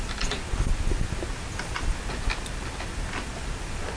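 Light, irregular clicking of computer keys, about a dozen short clicks spread over the few seconds, over a faint hiss.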